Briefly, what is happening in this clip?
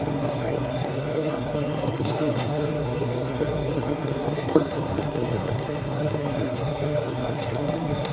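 A kitchen knife pressing down through a slab of chicken mince onto a silicone mat: soft squishing cuts and light taps.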